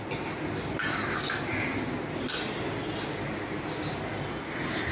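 Two light clicks of a metal spoon against steel cookware, about one second and two and a half seconds in, as curry is spooned onto layered biryani rice. Faint short chirps sound in the background.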